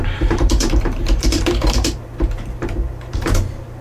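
Typing on a computer keyboard: a quick run of keystrokes, thinning out and stopping shortly before the end, as a web search is typed in.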